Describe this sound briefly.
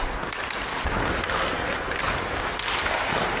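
Ice hockey skate blades carving and scraping on the ice, with a few sharp clacks of sticks on the puck.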